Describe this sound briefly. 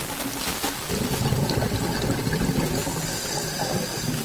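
Scuba regulator breathing heard underwater.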